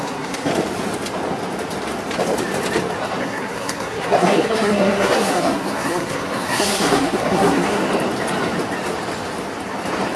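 Electric commuter train running, heard from just behind the driver's cab: steady running noise with wheels clattering over rail joints and points, loudest from about three and a half to seven and a half seconds in.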